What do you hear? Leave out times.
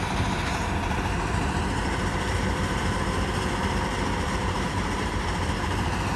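Massey Ferguson 260 tractor's diesel engine running steadily under load, powering a wheat thresher through its PTO shaft, together with the steady whir of the thresher.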